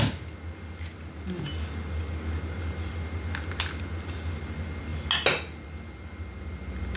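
Metal knife blades cutting open a young green coconut: a handful of separate sharp knocks, clicks and clinks of steel on the husk and shell and on the stone counter, the loudest about five seconds in.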